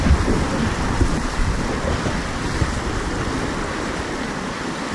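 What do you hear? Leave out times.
Whitewater river rapids rushing steadily close around a kayak.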